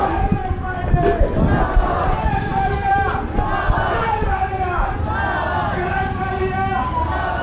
Khirki, New Delhi, Delhi, India - Political rally in Khirki village
Something to do with local elections or something like that...